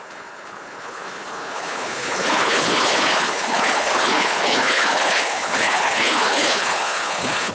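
Class 365 electric multiple unit passing close at speed: a rush of wheel and air noise that builds, stays loud for about five seconds, then drops sharply as the last coach goes by near the end. The train's slipstream buffets the microphone with wind noise.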